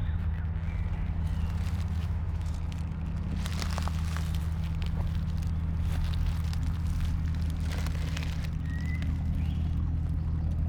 fourth pond, piramida, maribor - almost inaudible stream spring poema
Maribor, Slovenia, 14 April 2014